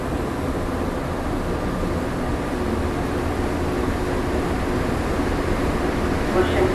Montreal: Lucien L`allier to Bonaventure - Lucien L`allier to Bonaventure
equipment used: Ipod Nano with Belkin TuneTalk
Getting on the metro and riding to Bonaventure